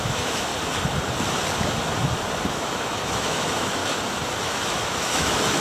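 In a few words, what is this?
ocean surf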